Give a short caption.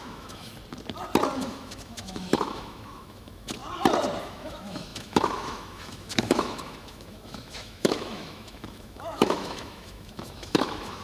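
Tennis ball struck back and forth in a long rally on an indoor carpet court.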